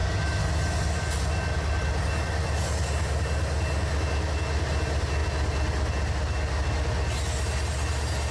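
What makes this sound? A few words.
freight train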